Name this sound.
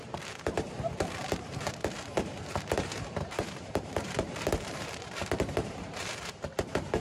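fireworks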